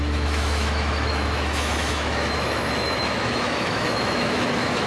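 Train running steadily at a station platform, with two short hisses of air about half a second and two seconds in.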